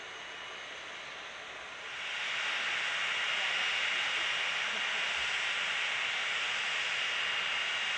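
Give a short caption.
Twin rear-engined business jet taxiing, its turbofans giving a steady hiss with a high whine held on one note.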